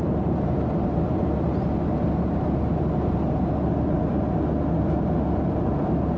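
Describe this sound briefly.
Cabin noise of a Boeing 737-800 in flight: the steady low rumble of its CFM56-7B engines and airflow, even and unchanging.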